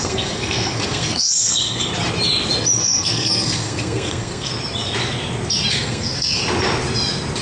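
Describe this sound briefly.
Many small aviary birds chirping and tweeting.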